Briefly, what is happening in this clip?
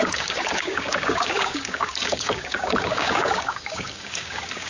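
Cool Kayaks Conger single-seat kayak being paddled: the paddle dips and drips, with water splashing and trickling at an irregular pace.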